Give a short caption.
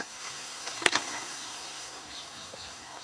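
Knife cutting through a raw poultry carcass on a wooden board, with irregular sharp knocks where the blade strikes the wood, a dozen or so spread over the stretch.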